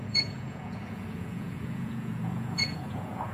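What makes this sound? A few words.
leak detector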